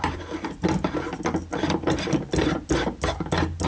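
A screw-base LED bulb being twisted into a lamp socket: the threads of the base scrape and click in the holder in an irregular run of small clicks and rasps, about three to four a second.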